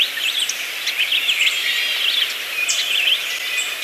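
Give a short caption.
Many birds chirping and calling over one another in quick short notes.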